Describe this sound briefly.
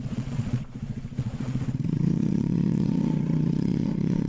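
Motorcycle engine of a pannier (obrok) motorbike used for hauling palm fruit, running.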